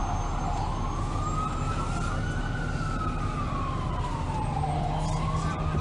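Emergency-vehicle siren in a slow wail, rising and falling once over about four seconds and climbing again near the end, over steady city traffic noise.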